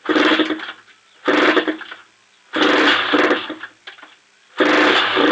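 Honda CR85 two-stroke engine being kicked over four times, each kick giving about a second of engine noise before it falls quiet again: it is not staying running.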